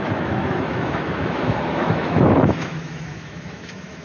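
Bus engine idling with a steady low rumble while people board. About two and a half seconds in there is a brief, loud rumble on the microphone, and the sound quietens after it.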